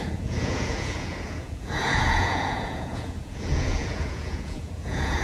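A woman's slow, faint breathing as she holds a yoga cobra pose: four soft breath sounds, each a little over a second long.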